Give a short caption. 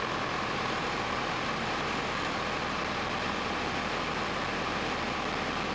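Piper PA-28 Cherokee's piston engine and propeller running steadily in flight, heard from inside the cockpit as an even, unbroken drone.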